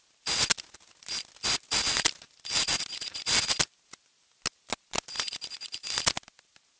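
Cotton fabric and wallet pieces being handled and worked at a sewing machine: irregular soft rustles, taps and small clicks coming and going in short clusters.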